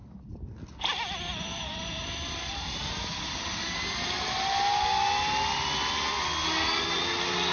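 YuXiang F06 (Eachine E135) RC helicopter's electric motors starting about half a second in and spooling up the rotors: a whine that rises steadily in pitch and grows louder over several seconds, then settles into a steady high buzz.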